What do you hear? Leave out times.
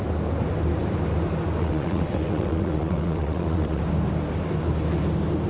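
Boat engines running steadily, with surf and wind noise on the microphone.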